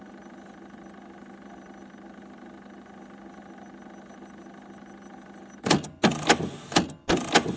Sound effects > Objects / House appliances
canon pixma print test page
Recording of a Canon Pixma TS3720 all-in-one printer. To get this recording, the microphones were placed inside the edge of the printer. Then we set the printer off. Do not attempt this yourself without an expert assisting you, as I had a printers expert with me when setting this up.
Pixma, computer, printer, printing, Canon, nk-jet, technology, Canon-Pixma, work, ASMR, robot, nostalgia, ink-jet